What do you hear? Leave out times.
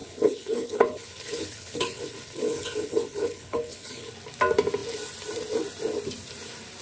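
Wooden spatula stirring and scraping grated bottle gourd and dry fruits frying in ghee around a metal pot: irregular scraping strokes with a few sharper knocks, over a light sizzle.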